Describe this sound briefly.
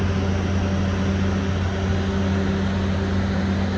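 Steady low machine hum with a few held tones and a noisy haze above them, running without a break.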